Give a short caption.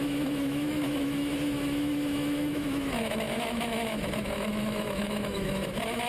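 Honda S2000 four-cylinder engine of a Fouquet four-wheel-drive rally car, heard from inside the cockpit, running hard at high revs. Its pitch dips and steps several times as the car is driven flat out on a dirt stage.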